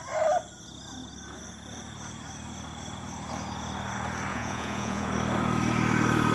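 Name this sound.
rooster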